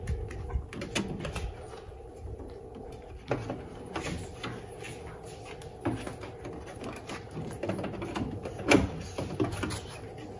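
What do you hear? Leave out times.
Irregular light clicks and knocks of wire and a hand tool being handled at a metal breaker panel.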